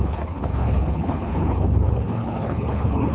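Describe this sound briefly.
Four-wheel drive's engine running steadily on a rocky outback track.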